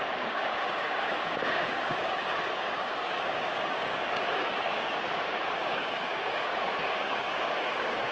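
Steady rush of a river flowing over stones, with one brief knock about one and a half seconds in.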